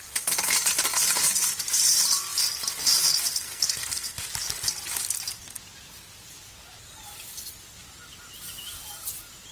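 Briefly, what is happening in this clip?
Crisp fried grasshoppers rattling in a stainless steel bowl as they are tossed and stirred with a plastic spatula that scrapes and clicks against the metal.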